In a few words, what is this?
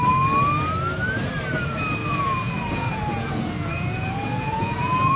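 siren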